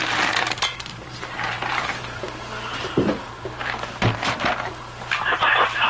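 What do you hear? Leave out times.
Rustling and handling noises of cat food being dished up.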